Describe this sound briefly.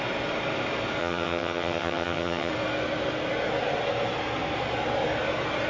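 Handheld hair dryer running steadily on high, blowing through long hair wrapped on a round brush: an even rush of air over a faint steady motor hum.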